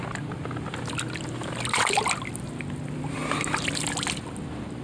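Water splashing and dripping at the edge of a pond as a bass is held in the water by hand for release, with a louder splash about two seconds in and smaller splashes near the end.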